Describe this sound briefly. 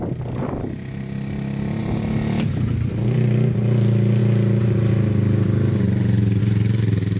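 1974 Honda CB360's parallel-twin engine running, its revs rising and falling several times. It is running without its air box, and the owner thinks the carbs need the air box's back pressure to run right.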